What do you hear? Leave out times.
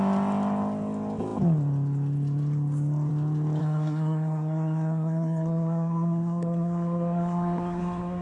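Rally cars driven flat out on a gravel stage. The engine note climbs and falls and steps with gear changes, over the noise of tyres on gravel.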